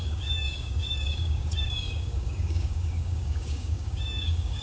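A bird calling faintly in the open: a run of short, evenly repeated call notes, about two a second, that stops about two seconds in and starts again near the end. A low steady rumble lies underneath, and a brief rustle comes just before the end.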